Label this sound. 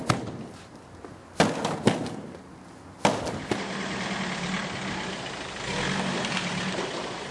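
sign panel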